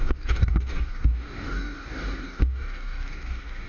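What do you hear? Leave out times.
A go-kart engine running at low revs, heard onboard with heavy low rumble, as the kart rolls slowly. Several clusters of sharp knocks and thuds come through, a few times over.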